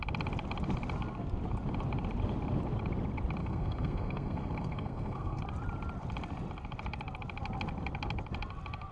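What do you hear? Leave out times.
Wind buffeting the camera microphone on an open boat in choppy water, a loud steady rumble.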